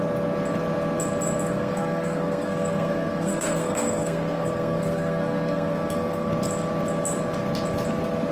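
Steady mechanical hum in the room, with a few light clicks and taps as a kitten moves about on a carpeted cat tree, the sharpest about three and a half seconds in.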